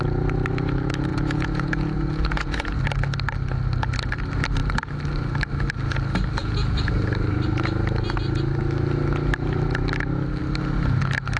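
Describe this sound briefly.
Suzuki GS500's air-cooled parallel-twin engine pulling through the gears, its pitch climbing and dropping back with each shift.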